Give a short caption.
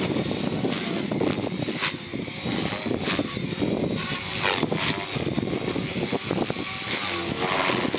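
Align T-Rex 470LM electric RC helicopter flying 3D aerobatics: a high motor whine that wavers in pitch with load, over the whoosh of the rotor blades, with sweeps rising and falling as it manoeuvres.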